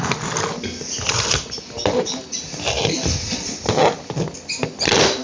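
Plastic toy horse figurines being moved and set down by hand on a wooden tabletop: scattered light taps, scrapes and rustles, with one louder thump about five seconds in.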